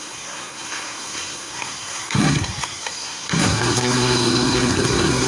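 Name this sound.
brush cutter engine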